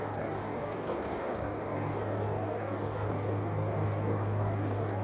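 Steady rush of flowing river water, with a steady low hum underneath.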